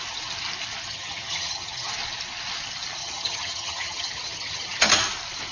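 Marinated chicken leg pieces shallow-frying in hot oil in a pan, a steady sizzle with fine crackling. There is a brief louder crackle about four and a half seconds in.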